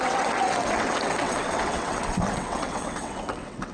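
A crowd applauding, scattered clapping that slowly dies away.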